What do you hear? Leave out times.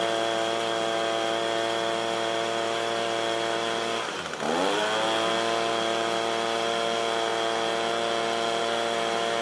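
Echo PB-265LN handheld leaf blower's small two-stroke engine running at high speed under throttle while its carburetor mixture is adjusted.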